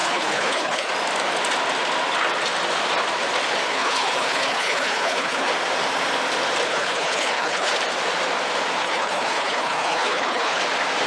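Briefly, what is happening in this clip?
Demolition excavator at work: a steady din of machinery with the grinding, crunching and clattering of concrete being broken. A few sharper cracks stand out through it.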